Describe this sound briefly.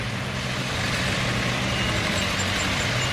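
Small dump trucks' engines running in low gear as the trucks pull through a rutted, muddy track.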